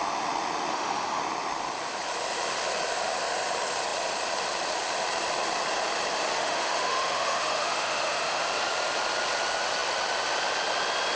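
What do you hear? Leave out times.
Home-built twin-spool turboshaft gas turbine, built around a turbocharger, running loud with a high whine and rushing hiss while it turns a propeller.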